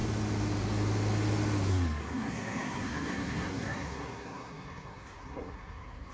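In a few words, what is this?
garbage truck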